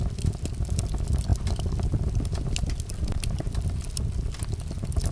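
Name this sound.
background noise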